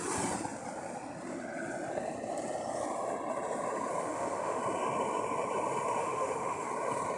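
Gas blowtorch burning at full flame, a steady roar, its nozzle firing into a small brick furnace.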